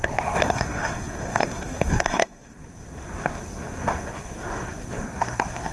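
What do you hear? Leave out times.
Nerf blasters firing.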